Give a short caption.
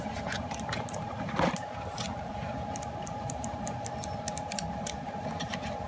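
Glossy pages of a K-pop album photobook being handled and flipped, with many small paper ticks and flicks.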